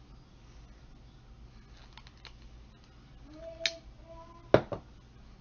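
Handheld wire stripper-crimper squeezing an insulated crimp connector onto a wire: a few light clicks, then two sharp snaps a little under a second apart, the second louder, with a short squeak between them.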